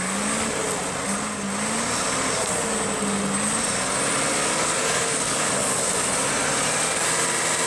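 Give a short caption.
Wheel loader's diesel engine working hard while its stump-grubber attachment pulls tree stumps and roots out of the ground. The engine pitch rises and falls repeatedly as it is loaded and revved.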